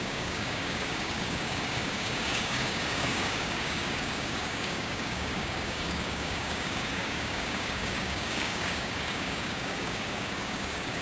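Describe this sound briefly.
Steady rain falling on a wet surface.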